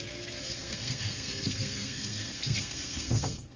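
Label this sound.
water tap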